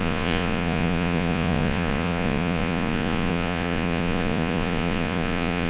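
A steady mechanical hum of a running motor or fan, with a low, even drone that does not change.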